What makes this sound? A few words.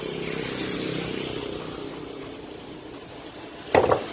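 engine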